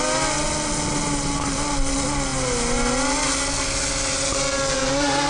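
DJI Mini 3 Pro drone's propellers buzzing as it descends, a faint steady hum whose pitch drifts slowly up and down.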